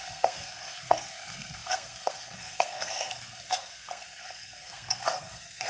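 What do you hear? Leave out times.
Ground masala frying in hot oil in a kadhai.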